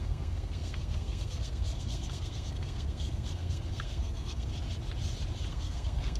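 Colouring strokes rubbing and scratching across thin copy paper in short, irregular passes, over a steady low hum.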